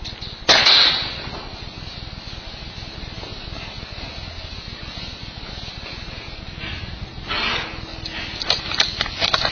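A single air rifle shot, a sharp crack with a short decay, about a second in. Near the end a brief rustle and several sharp clicks follow.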